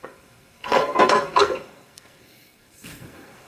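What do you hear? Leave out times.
Bowl-lift mechanism of a KitchenAid stand mixer being worked by hand.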